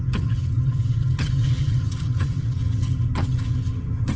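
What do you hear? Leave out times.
A pick mattock striking into loose garden soil.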